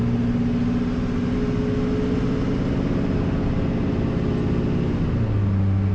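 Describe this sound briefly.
Truck engine and road noise heard from inside the cab while driving, a steady drone.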